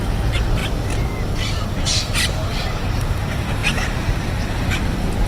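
Monk parakeets calling with short, harsh squawks scattered throughout, two louder ones about two seconds in, over a low steady rumble.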